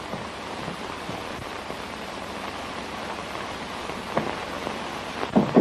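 Steady hiss of an old 1930s film soundtrack with a few faint clicks. Just before the end comes a short cluster of knocks.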